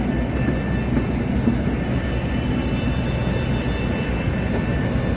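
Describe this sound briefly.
Steady jet aircraft noise on an airport apron: a continuous low rumble and hiss from parked airliners.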